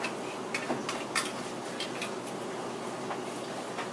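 Light, irregular clicks and taps of a spoon working through sliced potatoes in an enameled cast-iron Dutch oven.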